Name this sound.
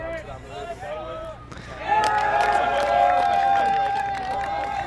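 players shouting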